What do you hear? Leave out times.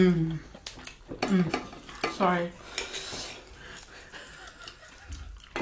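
Knife and fork clinking and scraping on ceramic dinner plates, in scattered sharp clicks.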